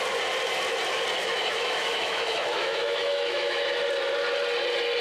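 O-gauge model trains running on three-rail track: a steady running sound with a held tone and no breaks.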